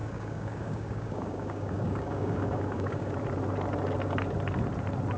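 Steady engine drone and road noise from the camera vehicle travelling at running pace in front of the leading marathon pack, with faint short taps of the runners' footsteps on the road from about a second in.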